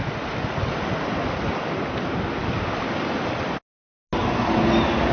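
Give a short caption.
Wind buffeting the camera microphone over small waves lapping in shallow sea water, with a rumble that rises and falls in gusts.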